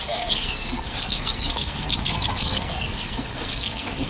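Animal calls: a dense run of short, high-pitched chirps and squeals, with a few lower curving calls among them.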